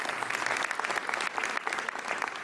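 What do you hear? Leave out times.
Audience applauding steadily during a curtain call, a dense patter of many hands clapping.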